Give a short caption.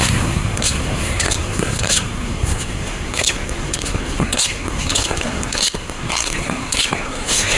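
Footsteps and rustling through garden plants and dry leaves: irregular sharp crackles and snaps.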